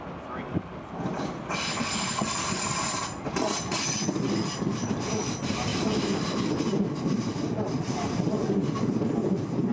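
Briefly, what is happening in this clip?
Southeastern electric multiple-unit train running past close by along the platform.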